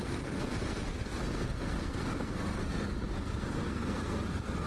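Yamaha XT 660Z Ténéré's single-cylinder engine running steadily at road speed on a wet road, mixed with a steady rush of wind and road noise.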